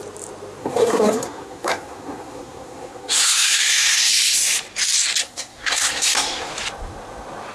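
Clear plastic film crinkling and rustling as hands handle it, in a long burst of over a second and then two shorter ones, after a fainter rub about a second in.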